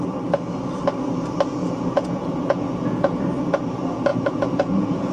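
Sharp ticks at an even pace of about two a second over a steady low hum, with a quicker run of four ticks about four and a half seconds in.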